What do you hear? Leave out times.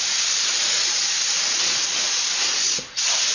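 Compressed-air paint spray gun with a gravity-feed cup hissing steadily as it sprays paint onto a masked truck body panel.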